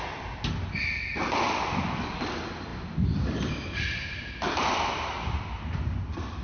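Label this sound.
squash ball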